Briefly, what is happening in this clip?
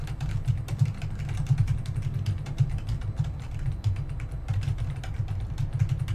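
Typing on a computer keyboard: fast runs of key clicks, broken by a few brief pauses.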